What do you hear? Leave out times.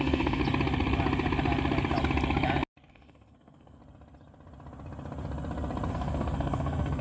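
A small engine running with a steady, even drone.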